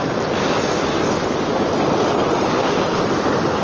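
Ocean surf washing against a rock ledge: a steady, even rush of water.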